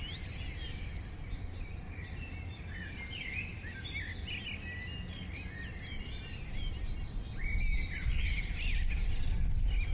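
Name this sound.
birds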